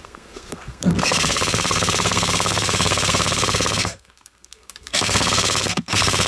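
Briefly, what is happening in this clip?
Automatic gunfire at close range.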